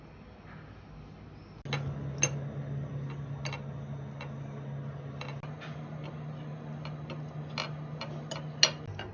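Metal fork clinking and scraping against a ceramic plate, starting about two seconds in, with irregular sharp clinks, the loudest near the start and near the end, over a steady low hum.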